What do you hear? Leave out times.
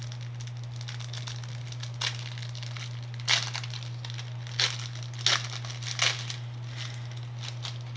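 Wrapper of a Pokémon card booster pack being torn open and crinkled.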